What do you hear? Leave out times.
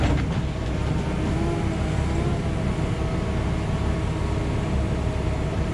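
Excavator engine and hydraulics running steadily under load as the bucket crushes an old concrete septic tank.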